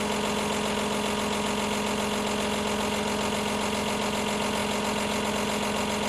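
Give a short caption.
Washing machine running with a steady, unchanging motor hum: a low drone with higher tones over it.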